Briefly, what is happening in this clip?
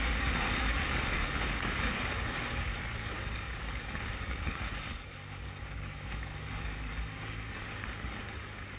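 Motorcycle riding at road speed: a steady engine drone under wind rushing over the camera microphone.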